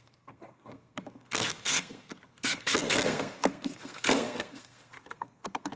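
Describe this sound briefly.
DeWalt cordless driver running in repeated short bursts, tightening the fasteners on the air filter housing and intake, with its motor winding down after some bursts.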